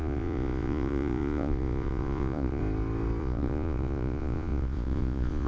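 KTM 1290 Super Adventure's V-twin engine accelerating hard, its pitch climbing through each gear. Four quick clutchless upshifts come about a second apart from just under one and a half seconds in, made with the Healtech quickshifter; each is a brief cut and a drop in pitch before the engine pulls again.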